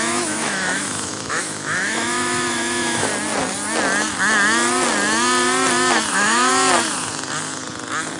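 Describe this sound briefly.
Gas string trimmer running, its engine pitch rising and falling again and again as it is throttled while cutting grass.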